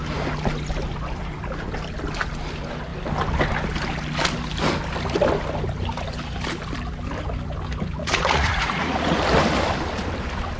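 Small waves lapping and splashing against jetty rocks, with scattered sharp clicks and taps, over a low steady hum. A louder rush of noise comes about eight seconds in.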